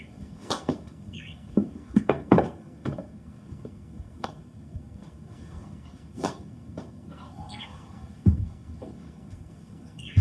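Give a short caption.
Pet bird chirping repeatedly, mixed with sharp knocks and taps of a mini hockey stick and ball against the floor and the net.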